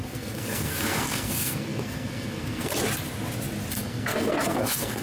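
Cardboard shipping box being handled and opened: a few short rustling, scraping bursts of cardboard and packaging, the loudest near the end, over a steady low hum.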